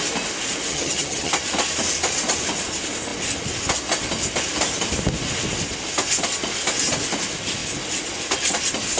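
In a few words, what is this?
freight train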